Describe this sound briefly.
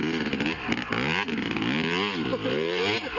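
Dirt bike engines revving up and down again and again as the bikes accelerate and brake through turns.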